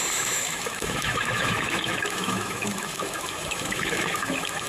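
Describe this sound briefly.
Scuba diver breathing through a regulator underwater.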